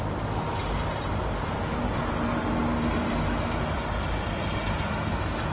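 Steady city traffic noise with a low rumble and an even hiss, and a faint hum for a second or two about halfway through.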